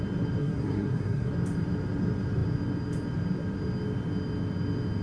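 S-Bahn electric train running, heard from inside the carriage: a steady rumble with a steady hum. Two faint clicks come at about one and a half and three seconds in.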